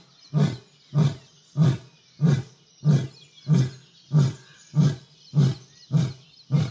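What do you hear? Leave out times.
Lion roaring.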